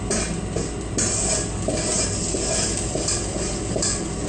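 Chicken and curry paste sizzling in a wok while a spatula stirs and scrapes through it, with a few sharp knocks of the spatula against the wok.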